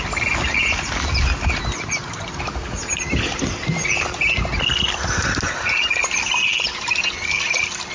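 Birds chirping over and over in short, high bursts. Low knocks and rustles come during the first half, and a single sharp click just before the middle.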